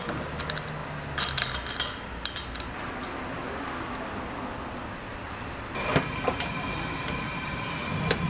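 Metal clicks and handling of an LPG regulator being fitted to a gas cylinder. About five and a half seconds in, a butane torch lights the fryer's gas burner, and a steady hiss sets in that gains a low rumble near the end.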